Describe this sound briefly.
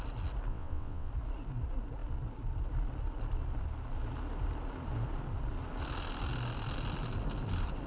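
A car driving through heavy rain: a steady low rumble of engine and road, with rain hissing and tapping on the car.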